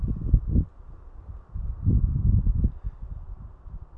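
Wind buffeting the microphone outdoors: irregular low rumbling gusts, strongest about half a second in and again around two to three seconds in.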